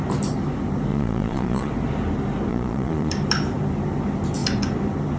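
Steady low hum of room tone, with a handful of faint, brief clicks, some in quick pairs, scattered about a second apart.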